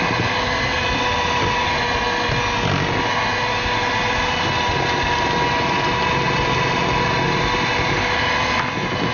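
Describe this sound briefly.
Electric hand mixer running steadily, its motor giving a constant whine as the beaters churn thick cake batter.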